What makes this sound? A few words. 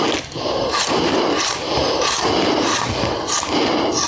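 knife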